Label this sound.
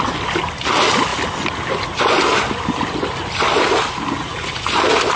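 wading footsteps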